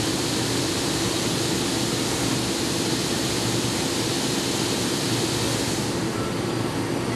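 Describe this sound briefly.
CNC vertical milling machine drilling a breech plug with a 0.272-inch I drill under flood coolant: a steady hiss of coolant spray over the hum of the running spindle.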